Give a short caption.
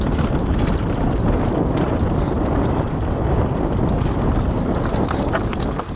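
Wind buffeting the microphone and tyres rumbling over a dirt trail as a downhill mountain bike descends at speed, with scattered knocks and rattles from the bike over bumps.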